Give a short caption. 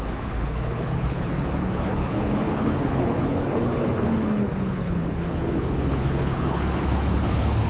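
City road traffic: a steady low rumble of passing cars, buses and trucks.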